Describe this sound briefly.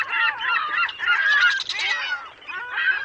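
A flock of gulls calling. First comes a quick string of separate squawks.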